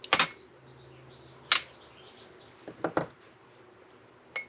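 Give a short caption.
Small metal clicks and clinks of pliers and carburetor parts from a Toro 2-cycle engine being handled on a workbench: scattered sharp taps.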